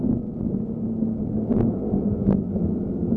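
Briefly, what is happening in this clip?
BMW M5 F10's twin-turbo V8 heard from inside the cabin, driving on a wet track with tyre and spray noise.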